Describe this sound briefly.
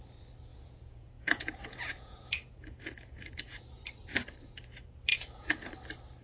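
Irregular sharp clicks and metallic clinks of brass 300 Blackout cases being handled and run through a Lee C press with a flaring die to flare the case mouths.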